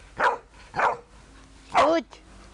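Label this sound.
dog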